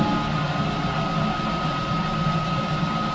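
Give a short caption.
Steam locomotive CPR 2024 standing still under steam.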